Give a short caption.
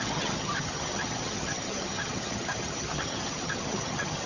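Steady, even hiss of background noise.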